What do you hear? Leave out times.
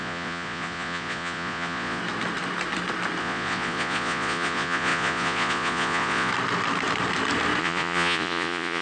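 HO-scale model train approaching and passing.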